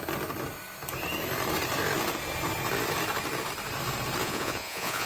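Electric hand mixer running steadily, its beaters whisking mayonnaise in a bowl, with a brief dip about half a second in.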